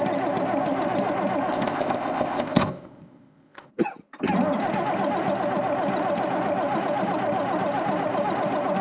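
AEC Matador diesel engine being cranked over on its starter in a stone-cold start, with no glow plugs or manifold heater. It cranks for about three seconds, stops and winds down, gives two short stabs, then cranks steadily again from about four and a half seconds in as the engine begins to fire.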